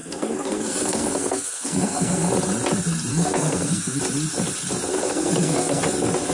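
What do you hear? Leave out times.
Kitchen faucet running into a small plastic dish pan in a camper sink.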